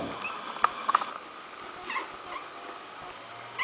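Two-week-old Smooth Fox Terrier puppies making faint high squeaks and whimpers, with a louder wavering squeal near the end. A few sharp clicks about a second in.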